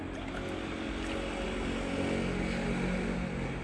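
A steady low mechanical hum, a motor drone with several pitched tones over a low rumble.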